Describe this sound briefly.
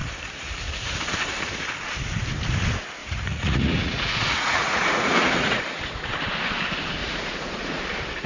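Skis hissing and scraping over groomed snow, with wind buffeting the GoPro's microphone in low rumbling gusts.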